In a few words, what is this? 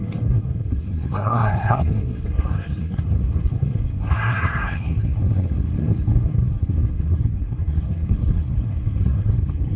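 wind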